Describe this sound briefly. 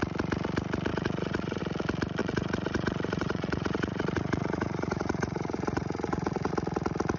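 McCulloch 549 two-man chainsaw's two-stroke engine idling with a rapid, even firing beat, resting on the ground and not cutting.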